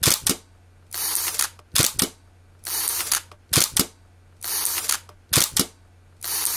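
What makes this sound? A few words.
camera shutter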